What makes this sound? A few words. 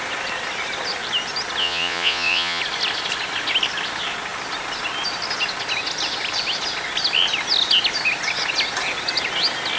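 birds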